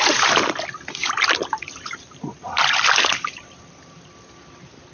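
Water splashing and sloshing in three short bursts during the first half, over a steady high-pitched insect drone.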